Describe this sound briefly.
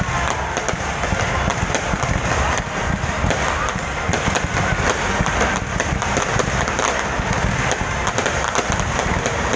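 Aerial fireworks bursting overhead in a rapid, unbroken barrage of bangs and crackles.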